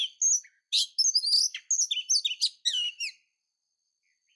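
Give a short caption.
Oriental magpie-robin (kacer) singing.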